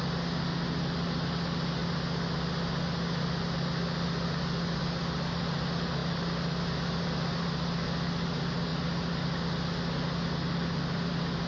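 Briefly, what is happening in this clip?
Van's RV-12's Rotax 912 engine and propeller running steadily, heard inside the cockpit, with a strong low hum and even noise that do not change.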